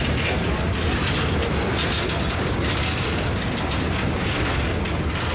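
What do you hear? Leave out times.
Norfolk Southern freight train cars (steel gondolas and enclosed autoracks) rolling past: a steady, loud rumble of steel wheels on the rails with continual metallic knocking and clatter from the cars.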